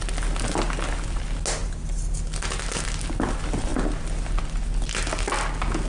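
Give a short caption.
Fresh white gym chalk blocks being crushed and squeezed by hand: a soft, powdery crumbling with frequent sharp cracks and snaps as the blocks break apart into chunks and powder.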